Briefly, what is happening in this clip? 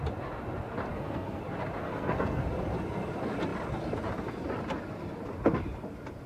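GWR No. 1340 'Trojan', an 1897 Avonside 0-4-0 saddle tank steam locomotive, moving off.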